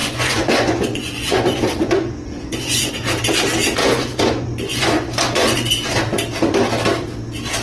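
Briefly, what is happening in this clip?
Metal clatter from cooking on an iron tawa over a gas burner.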